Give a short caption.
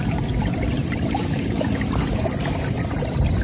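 Shallow stream trickling over stones, with a steady high-pitched trill of crickets over it.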